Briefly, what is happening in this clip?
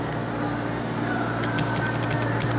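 Steady low mechanical hum, slowly growing louder, with a few faint clicks.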